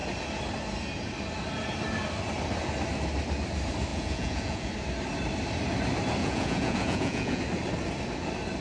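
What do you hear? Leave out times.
Freight cars of a passing CSX freight train rolling by at track speed: a loud, steady rumble of steel wheels on the rails that keeps going throughout.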